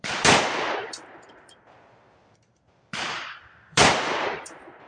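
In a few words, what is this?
pistol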